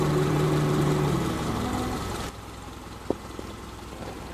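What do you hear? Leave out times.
A Subaru Outback on a dirt forest road.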